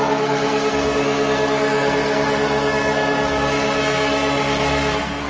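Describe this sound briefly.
Hockey arena goal horn sounding one long, steady blast, the signal of a home-team goal.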